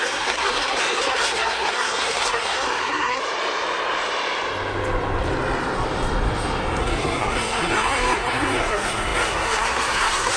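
Radio-controlled model airplane's engine running continuously in flight, its pitch wavering up and down as it moves through the sky, with the sound swelling a little about halfway through.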